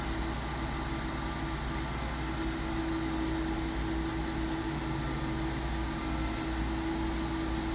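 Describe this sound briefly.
Concrete-pouring machinery running steadily at a precast bed: an even mechanical drone with a constant hum tone.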